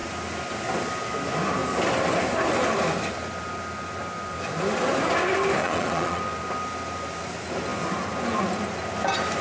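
A 5 cubic-metre electric rope shovel working: steady machine noise with a thin constant whine, a pitch that rises and falls around five seconds in, and a sharp clank about nine seconds in.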